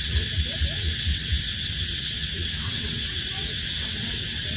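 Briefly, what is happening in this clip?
Steady, high-pitched chorus of insects droning without a break.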